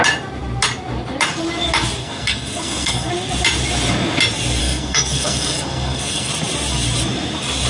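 Hand hammer striking the steel housing of a hydraulic jack during repair of its broken pin bush: about ten ringing metal-on-metal blows, a little under two a second, stopping about five seconds in.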